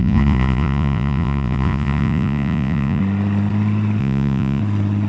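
A 1950 Bombardier B12 snowmobile's Chrysler flathead six-cylinder engine pulling the tracked snow bus along. Its pitch drops at the start, climbs twice over the next couple of seconds, then settles into a steady, slowly rising run.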